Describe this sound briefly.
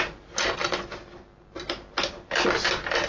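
Plastic welding helmet being handled as its filter glass and protective glass are fitted into the window frame and fastened with a clip: a string of irregular clicks, knocks and rattles of plastic and glass.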